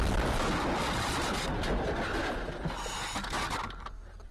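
Car crash: a sudden loud impact, then about four seconds of dense crunching and knocking that stops abruptly.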